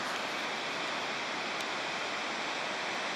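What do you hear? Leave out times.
Steady rushing outdoor noise, even and unbroken, with a faint steady high note above it.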